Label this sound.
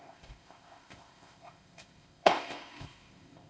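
baseball mitt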